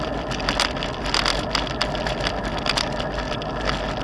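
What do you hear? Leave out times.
Road bike riding over city streets, heard through a handlebar-mounted camera: wind rumble and road noise with rapid, constant rattling and clicking.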